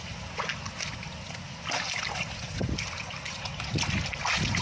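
Shallow muddy water sloshing and splashing in a few short bursts as a plastic basket is pushed down through it, over a low steady rumble.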